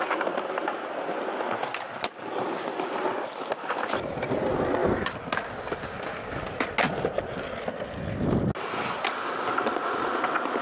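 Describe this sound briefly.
Skateboard wheels rolling over concrete and pavement.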